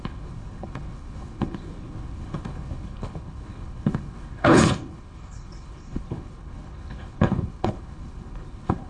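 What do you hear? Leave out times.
Footsteps and knocks on bare wooden floorboards, irregular.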